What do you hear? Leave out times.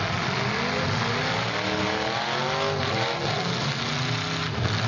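Several full-size demolition-derby cars' engines running and revving hard over a dense roar, with a few sharp knocks from the cars crashing into one another.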